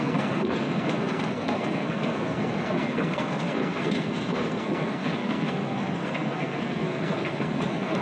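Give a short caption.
Hailstorm: a steady clatter of small hailstones and rain pelting pavement and nearby surfaces.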